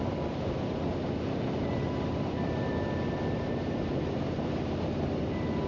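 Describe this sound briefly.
Harley-Davidson motorcycle running steadily at road speed, its engine and exhaust under a heavy rush of wind on the microphone.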